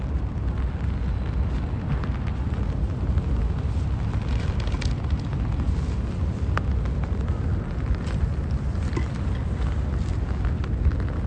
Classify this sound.
Soundscapes > Other